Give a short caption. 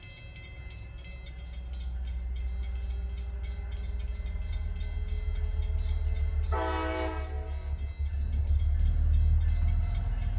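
MBTA Commuter Rail HSP46 diesel locomotive sounding its horn for the grade crossing.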